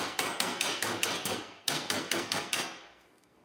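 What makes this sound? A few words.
hammering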